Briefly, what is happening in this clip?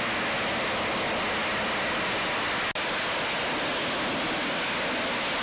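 AV-8B Harrier II's Rolls-Royce Pegasus turbofan jet engine giving a loud, steady roar.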